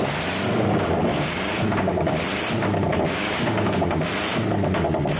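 Mitsubishi Pickup SS petrol engine, out of the truck and running on the ground, revved up and down several times. It is being test-run after a valve adjustment and carburettor cleaning.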